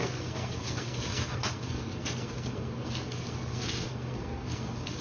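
Steady low hum with a few faint clicks and light rustling of things being handled, two small clicks standing out near the start.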